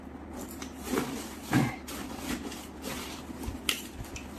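Nylon saddle bag rustling as its flap is closed and its plastic side-release buckles are handled and fastened, with a few soft clicks, the sharpest about four seconds in.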